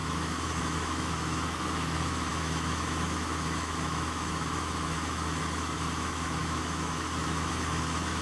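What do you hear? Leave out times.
Steady cabin drone of the L-26B Aero Commander's twin piston engines and propellers in cruise flight, heard from the cockpit.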